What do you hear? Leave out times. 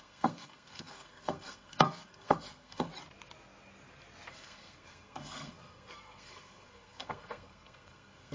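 Meat cleaver chopping pork intestine on a wooden chopping board.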